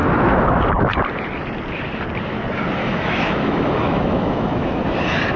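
Ocean wave breaking right over a water-level camera: a loud rush of surf that drops off suddenly after about a second and a half, followed by a steady wash of whitewater foam around the microphone.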